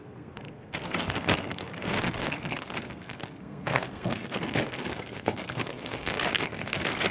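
Clear plastic bag crinkling as hands handle and open it: two long spells of crackling, with a brief lull about three seconds in.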